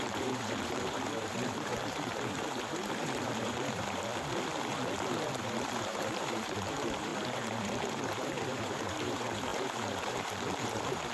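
Steady, even rain noise.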